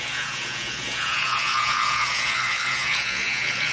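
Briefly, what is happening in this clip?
Battery-powered electric toothbrush running during brushing, its motor whine shifting and dipping in pitch as the head moves over the teeth.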